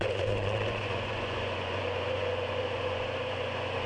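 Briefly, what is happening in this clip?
NutriBullet blender running, blending a smoothie of bananas, milk, ice and protein powder.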